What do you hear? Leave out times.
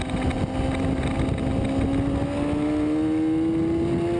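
Suzuki sport motorcycle engine at high revs, heard from on board at speed with wind rush on the microphone.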